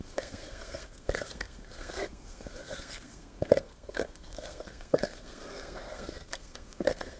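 Hardwood mixing stick stirring a stiff paste of epoxy and low-density filler in a plastic mixing pot: faint, irregular crunching and scraping, with sharp clicks where the stick knocks the pot, loudest about three and a half seconds in.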